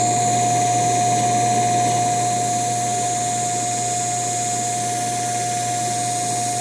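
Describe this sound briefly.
Portable bandsaw running steadily: an even motor hum with one constant whine over a faint hiss, no cutting heard.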